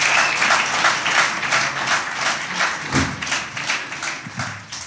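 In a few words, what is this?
audience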